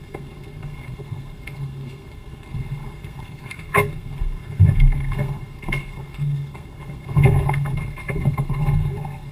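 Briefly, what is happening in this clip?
Knocks, thuds and rattles in a small open fishing boat as snoek are handlined and worked over the side.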